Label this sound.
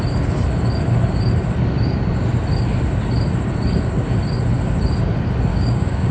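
cricket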